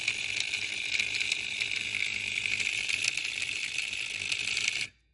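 Simplex vibrating fire alarm bell mechanism running on power: the coil pulls the hammer down, opening and closing the contact points many times a second, which gives a loud, steady, harsh buzzing rattle. It cuts off suddenly a little after four and a half seconds in.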